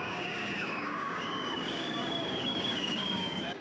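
Furius Baco roller coaster train passing on its track: a loud, steady, rattly rumble with a high wavering squeal over it from about a second in. It cuts off suddenly just before the end.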